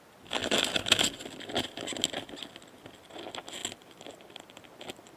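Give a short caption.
Close-miked mating pair of Gaurotes doris flower longhorn beetles.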